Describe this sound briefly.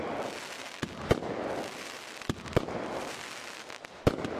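A 200-gram, 16-shot consumer fireworks cake firing.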